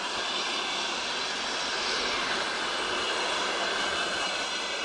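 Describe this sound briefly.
Passenger train of grey-and-red Russian sleeping coaches rolling past at speed.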